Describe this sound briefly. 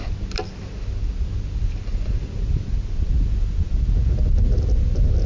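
Low rumbling handling and wind noise on a head-mounted camera, broken by a few sharp clicks from the baitcasting reel and rod.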